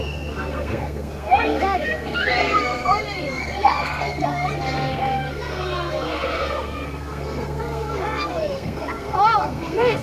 Symondsbury, UK - School's Out
World Listening Day - Sounds Lost and Found - the timeless sound of children at playtime and the ringing of the school bell to call them in again.